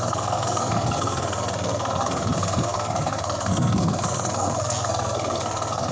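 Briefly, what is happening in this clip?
Steady engine hum like a truck idling.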